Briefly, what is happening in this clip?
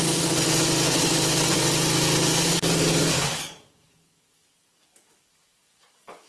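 Yamaha YZ250F single-cylinder four-stroke dirt bike engine being hot-started by kickstarter, with the hot-start knob pulled and the choke closed.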